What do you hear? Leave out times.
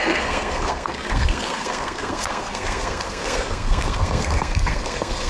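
Water lapping and wind rushing on the microphone, with a few scattered light clicks and knocks.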